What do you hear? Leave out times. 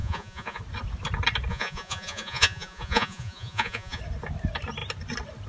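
Metal clinks and clicks of a steel shackle being fitted and its pin screwed home as a tow strap is attached to a ride-on mower's frame.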